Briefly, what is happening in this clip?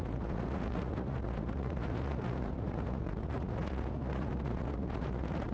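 Steady engine and road noise inside a moving truck cab.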